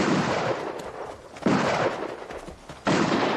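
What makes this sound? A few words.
gunfire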